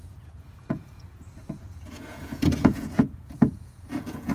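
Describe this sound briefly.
Irregular knocks, taps and rustles of handling a plastic mixing cup while pouring thickened epoxy.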